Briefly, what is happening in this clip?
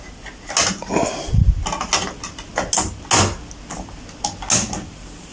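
Portable CD player being loaded: small plastic clicks and knocks as a disc is pressed onto the spindle and the lid is snapped shut.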